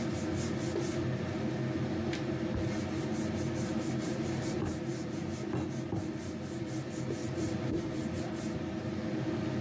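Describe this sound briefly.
Wooden rolling pin rolling chapati dough on a board: a steady rubbing, broken by a dozen or so sharp knocks of wood on the board at irregular moments.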